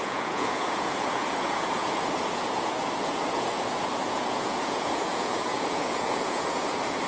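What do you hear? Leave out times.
Flood-swollen mountain stream rushing over boulders in whitewater.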